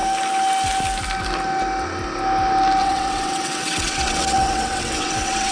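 Greenote GSC50 cordless stick vacuum, with a 200 W brushless motor, running: a steady high whine over a rush of air as its beater-bar head is pushed over carpet, sucking up a pile of dirt.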